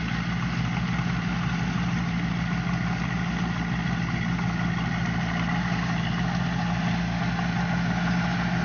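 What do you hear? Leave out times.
Diesel engine of earthmoving machinery running steadily.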